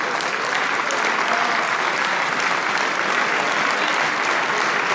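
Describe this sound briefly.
Applause from a large crowd of deputies: many hands clapping together in a dense, steady patter.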